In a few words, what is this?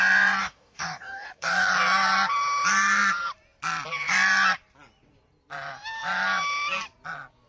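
goose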